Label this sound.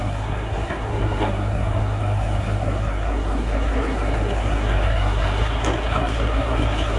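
heavy machinery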